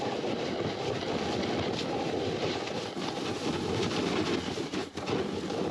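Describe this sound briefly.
Snowboard riding over snow, heard from a board-mounted camera: a loud, continuous scraping rasp of the base and edges with many small knocks and chatter, swelling and dipping with the turns.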